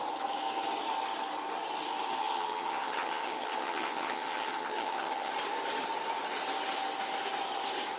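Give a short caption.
Gilbert American Flyer 499 New Haven electric model locomotive running around the track pulling its cars: a steady motor whine over a fine, continuous rattle of wheels on the track.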